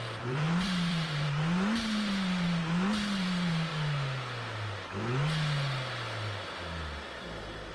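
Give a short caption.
Toyota 3S-GTE 2.0-litre turbocharged four-cylinder engine being free-revved in about six quick throttle blips, with a short hiss as the throttle shuts each time, to test a newly fitted aftermarket blow-off valve.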